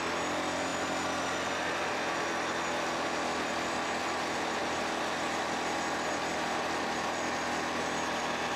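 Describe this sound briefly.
Yamaha Grizzly 450 quad bike engine running steadily.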